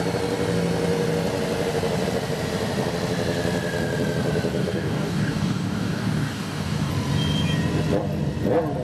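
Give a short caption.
A pack of motorcycles running at low parade pace, the nearest a 1988 BMW K75 three-cylinder; the engine notes rise and fall in pitch now and then as riders open and close the throttle.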